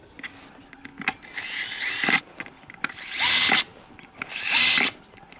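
Cordless drill with a 5/32-inch bit pre-drilling holes in a snowmobile glove box extension door: three short bursts, each starting with a rising whine as the motor spins up.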